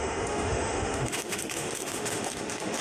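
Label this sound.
pestle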